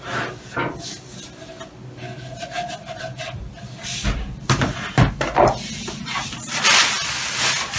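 A round pine column being handled on a wooden workbench: scattered wooden knocks and rubbing, with two sharp knocks a little after halfway. Longer scraping strokes follow near the end, then the sound cuts off suddenly.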